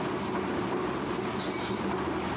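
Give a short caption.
Plastic agglomerator running: its bottom rotor spins at high speed in the drum with a loud, steady mechanical drone, while HD fishing net scrap is fed in to be chopped and densified.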